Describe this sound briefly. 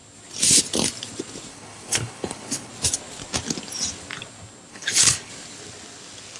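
Giant watermelon squishy, a soft foam toy, being squeezed, pressed and tapped by fingers right at the microphone: irregular crinkly crackles, squishes and sharp taps.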